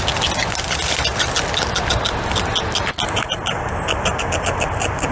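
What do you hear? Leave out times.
North American beaver chewing bark.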